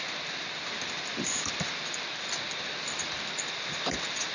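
Soft, irregular clicking of typing on a laptop keyboard over steady room hiss, with one low knock about four seconds in.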